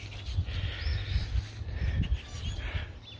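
Outdoor ambience picked up on a phone while walking: an irregular low rumble, strongest in the middle, with faint high chirps over it.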